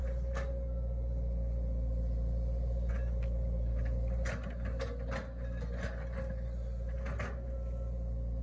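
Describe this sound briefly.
Hitachi Zaxis 110 excavator's diesel engine running steadily under working load, with a steady whine over the engine, and irregular clanks and knocks from the bucket and boom linkage as the bucket digs and scrapes through grass and soil.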